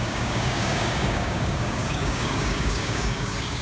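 Steady low rumble with hiss, the background noise of an outdoor balcony.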